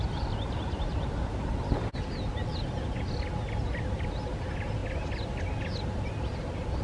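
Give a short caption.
Spring bird chorus by a river: many short, high chirps and trills from several small birds, with a run of four quick notes and later a buzzy trill, over a steady low rumble.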